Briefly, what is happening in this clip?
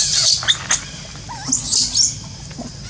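Baby long-tailed macaque shrieking.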